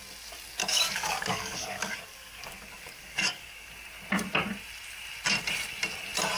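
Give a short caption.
Flat metal spatula scraping and knocking against a metal karahi in irregular strokes as masala-coated raw catfish pieces are stirred, over a steady sizzle of the spice paste frying in mustard oil.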